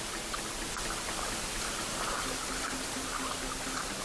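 Seawater splashing and lapping against the side of a small wooden outrigger boat as a fish is handled at the waterline, with a sharp click about a second in.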